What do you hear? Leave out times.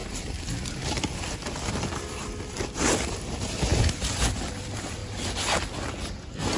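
Woven plastic sack rustling and crinkling in short, irregular scrapes as it is handled, with a few soft bumps.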